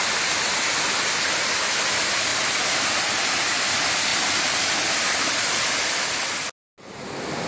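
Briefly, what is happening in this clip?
Rushing water of a rocky stream and a small waterfall spilling over stone ledges: a steady, even rush.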